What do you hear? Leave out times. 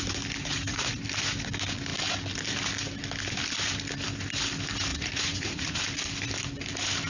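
A strip of small plastic bags of round diamond-painting drills crinkling continuously as it is handled and leafed through, in many irregular crackles.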